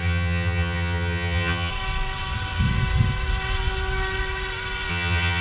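Electric RC helicopter (YU XIANG F06 EC135) in flight, its motors and rotors giving a steady whine of several pitches held at once, with wind rumbling on the microphone.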